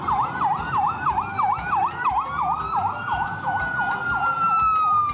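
Ambulance siren on a fast yelp, sweeping up and down about four times a second. A second, slower siren tone rises about one and a half seconds in and then glides down toward the end, over low street-traffic noise.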